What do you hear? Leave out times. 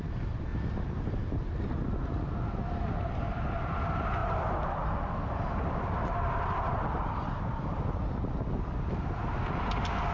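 Wind buffeting the microphone of a moving bicycle, with road traffic going by.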